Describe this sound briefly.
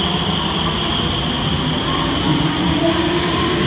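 SMRT Alstom R151 electric train pulling out of a station platform, its traction motors whining steadily higher in pitch as it gathers speed over wheel-on-rail rumble.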